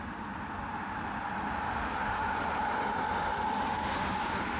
Soundscapes > Urban
A car driving by in Hervanta, Tampere. Some wind may be heard in the background. The sound was recorded using a Samsung Galaxy A25 phone